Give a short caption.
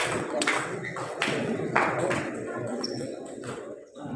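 Table tennis ball clicking repeatedly against the bats and table, with background voices in the hall.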